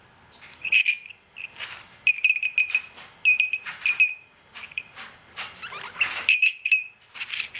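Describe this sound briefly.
Budgerigar imitating a ringing bell.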